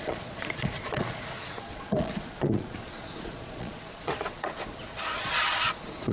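Irregular knocks and clunks of objects being handled, about eight in all in pairs and singles, with a short hissing scrape or rush a little past halfway.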